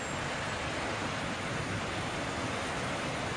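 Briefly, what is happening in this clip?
Jet dragsters' turbojet engines running at the starting line.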